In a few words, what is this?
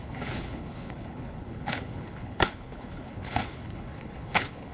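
tool strikes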